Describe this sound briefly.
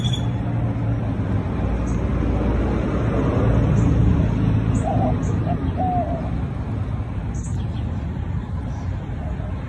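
Outdoor background noise: a steady low rumble.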